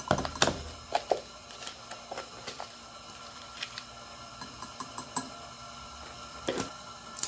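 Small plastic scoop scraping and clicking in a plastic tub of creatine powder, with a few sharp knocks as the scoop and tub are handled and set down on a stone countertop; the loudest knock comes about half a second in.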